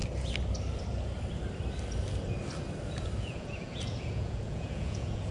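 Wind rumbling on the microphone, with a few faint clicks.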